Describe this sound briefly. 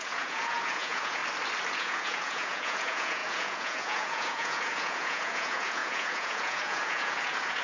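Steady applause from an audience, with a few faint voices heard through it.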